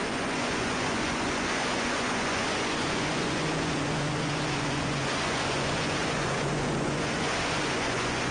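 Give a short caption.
Steady rushing hiss of air streaming past the microphone on board a Super Cub in flight.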